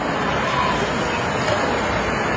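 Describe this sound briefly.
Radio-controlled model excavator running steadily as it swings its boom, a constant noisy mechanical sound with no clear pitch.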